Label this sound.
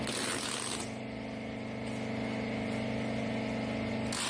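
baler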